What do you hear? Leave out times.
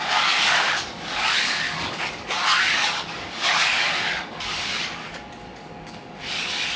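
Contact cement being spread across a laminate sheet with a hand glue spreader.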